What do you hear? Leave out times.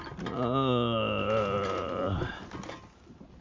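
Mobility scooter's electric drive motor humming steadily as it moves, with scattered clicks and rattles.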